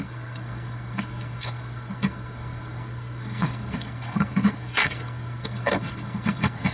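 Hand tools working a bundle of aircraft wiring: scattered clicks, snaps and light metallic rattles, the sharpest snap about four and a half seconds in, over a low steady hum.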